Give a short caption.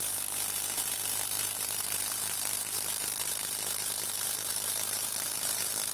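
Bosch PS41 12V Max impact driver hammering steadily as it drives a 6-inch Spax screw into dense wood, its rapid impacts running unbroken under load.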